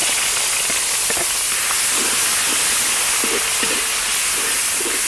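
Pounded shallots frying in hot oil in a wok: a loud, steady sizzle.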